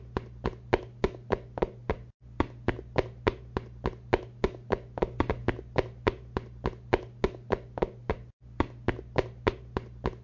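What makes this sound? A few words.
tapping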